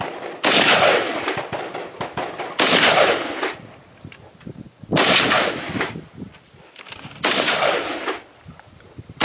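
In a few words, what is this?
rifle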